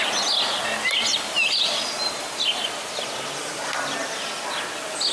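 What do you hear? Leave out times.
Outdoor ambience with small birds chirping and singing faintly throughout, in many short calls.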